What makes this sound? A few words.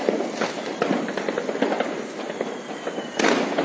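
fireworks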